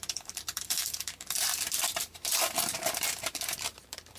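Foil wrapper of an Upper Deck hockey card pack being crinkled and torn open, in a run of crackling rustles that stops about a second before the end.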